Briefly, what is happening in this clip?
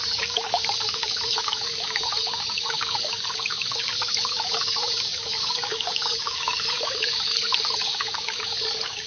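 A small stream trickling, with cicadas singing steadily behind it.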